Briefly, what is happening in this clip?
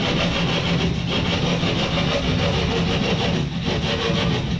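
Hand saw cutting through a gypsum board ceiling panel overhead, in steady back-and-forth strokes.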